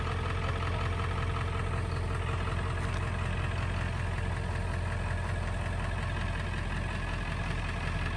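Ford F-350 pickup's engine idling steadily; the sound cuts off abruptly near the end.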